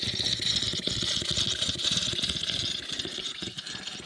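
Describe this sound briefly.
Motor oil pouring from a plastic jug into a tall plastic funnel and draining into the engine's oil filler.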